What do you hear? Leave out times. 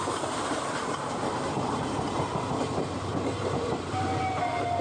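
Steam locomotive C11 123 and its train of 14-series passenger coaches passing close by.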